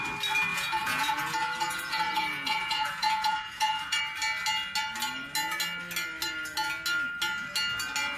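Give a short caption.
Many large cowbells on grazing cows clanking and ringing together in a dense, continuous jangle.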